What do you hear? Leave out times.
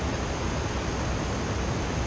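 River water rushing steadily over a concrete low-water crossing and rocks, a continuous even roar of small cascades.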